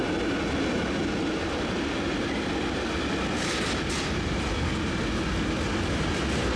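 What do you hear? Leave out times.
Container freight wagons rolling past on the track: a steady rumble with clattering over the rail joints and thin squeals from the wheels.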